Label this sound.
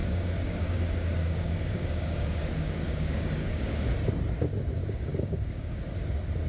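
aircraft engine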